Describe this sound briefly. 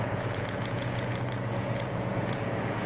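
A diesel-hauled passenger train passes at speed.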